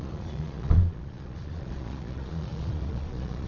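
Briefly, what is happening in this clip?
A large knife cutting a yellowfin tuna on a plastic cutting board.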